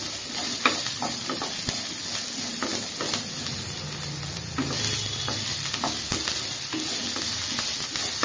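Chopped onions sizzling in hot oil in a pan while a wooden spatula stirs them, with frequent light scrapes and taps of the spatula on the pan. The onions are being fried until they change colour.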